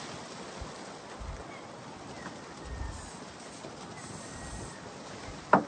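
Two short hisses of an aerosol can of Easy Start starting fluid being sprayed into the outboard's intake, to get the fuel-starved engine to fire. Near the end comes one sharp, loud knock.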